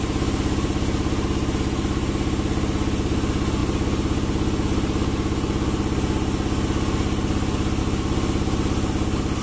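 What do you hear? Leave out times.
Vertical band sawmill running steadily while a pine log is fed through the blade.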